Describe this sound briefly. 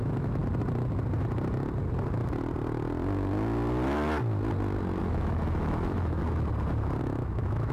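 Loud single-cylinder engine of a 160 cc pit bike under way, its note rising and falling as it revs and shifts.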